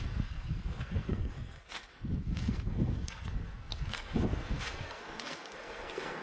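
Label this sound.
wind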